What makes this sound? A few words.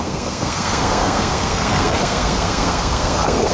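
ocean waves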